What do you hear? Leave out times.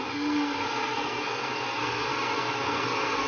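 Personal blender motor running steadily under load, blending frozen fruit.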